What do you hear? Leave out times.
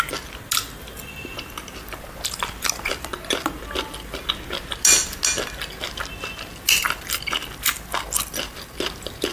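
Close-miked eating of fufu and okro soup with crab: steady chewing and biting, broken at irregular intervals by sharp cracks and crunches, a handful of them much louder than the rest.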